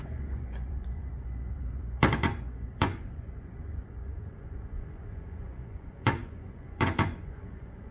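Footsteps on the metal cargo floor of a CH-47 Chinook: five sharp, ringing metallic knocks, two close together, then a pause, then three more, over a low steady rumble.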